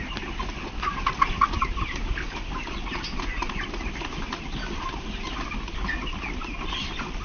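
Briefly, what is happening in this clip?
A large flock of 35-day-old broiler chickens chirping and clucking all at once, a constant chatter of many birds.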